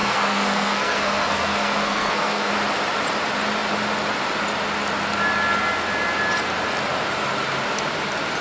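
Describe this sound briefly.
Märklin HO model trains running on the layout's track.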